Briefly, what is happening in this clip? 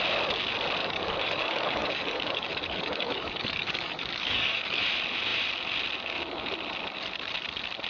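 Suzuki DR650 single-cylinder engine running at speed on a gravel track, largely covered by a steady rush of wind on the microphone.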